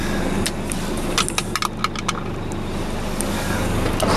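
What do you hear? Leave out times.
Scania tipper's diesel engine heard from inside the cab, revved up and held around 2000 rpm.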